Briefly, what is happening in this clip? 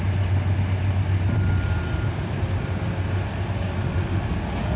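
Hitachi rigid haul truck's diesel engine running with a steady low drone.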